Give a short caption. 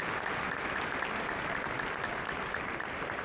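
Audience in a large show arena applauding.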